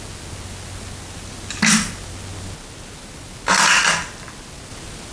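Two short scratchy, clattering noises about two seconds apart, the second louder and longer, as mice arrive among and brush against the small plastic 3D printed mousetraps on the barn floor.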